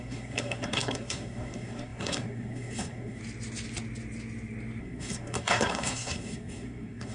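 Tarot cards being shuffled and handled, with scattered rustles and flicks and one sharper card slap about five and a half seconds in, over a faint steady low hum.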